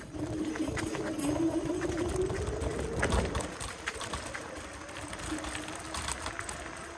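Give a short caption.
Kaabo Mantis Pro electric scooter riding over cobblestones.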